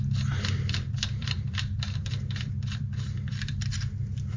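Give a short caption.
Small, irregular metal clicks and taps as lug nuts are handled and threaded by hand onto an aluminium wheel spacer's studs on a side-by-side's wheel hub. A steady low hum runs underneath.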